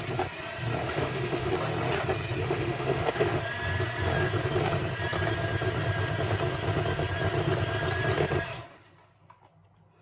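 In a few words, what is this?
hand mixer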